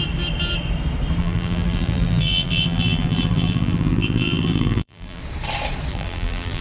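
Street traffic noise led by a motorcycle engine running close by, a steady low rumble. The sound cuts out suddenly about five seconds in and comes back a moment later.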